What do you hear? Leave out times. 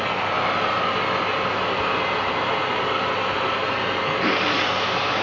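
Vacuum cleaner running with a steady whine through its metal wand.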